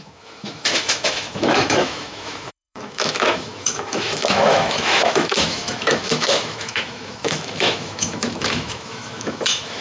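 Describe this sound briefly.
Upholstery hand tools working on an old armchair's wooden frame and tacks: an irregular run of sharp taps, knocks and clicks, broken by a few brief silences.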